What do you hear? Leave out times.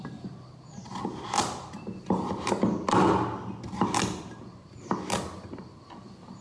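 A cleaver chopping pumpkin slices into chunks on a wooden chopping board. About a dozen irregular chops as the blade cuts through the firm flesh and strikes the board, a few of them much louder than the rest.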